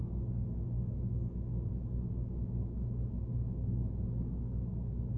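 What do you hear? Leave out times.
Room tone: a steady low hum with no distinct events.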